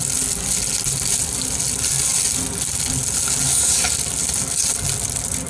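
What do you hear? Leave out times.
Close-up chewing of crispy fried chicken: the batter crunching and crackling in a dense hiss, with an even chewing rhythm underneath.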